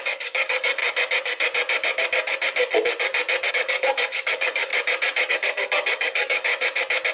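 Spirit box sweeping rapidly through radio frequencies: hissing static chopped into very regular bursts, about eight a second.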